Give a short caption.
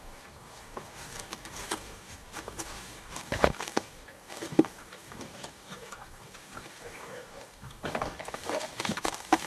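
Cats moving and tussling on a carpeted cat tower.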